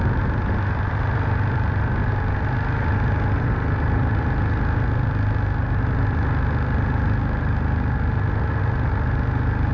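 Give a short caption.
Farm vehicle engine running at a steady pace while driving along a rough lane.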